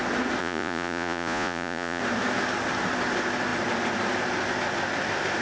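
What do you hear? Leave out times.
Aizu Railway AIZU Mount Express diesel railcar standing at the platform, idling with a steady hum and hiss.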